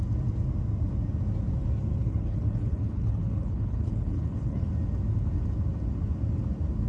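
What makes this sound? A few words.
jet engine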